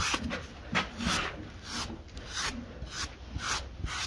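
Quick rubbing strokes of a grooming brush on a horse's coat, about two a second.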